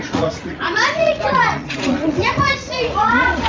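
Speech only: several people's voices, some high-pitched, talking in a group without clear words.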